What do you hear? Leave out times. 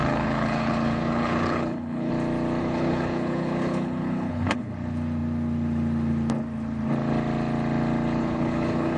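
Aston Martin GT4 race car's V8 engine heard from inside the cockpit, accelerating hard through the gears: the engine note climbs and drops back sharply at each upshift or lift, several times.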